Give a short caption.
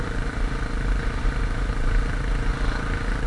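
Yamaha XT350's single-cylinder four-stroke engine running steadily as the motorcycle cruises along a road.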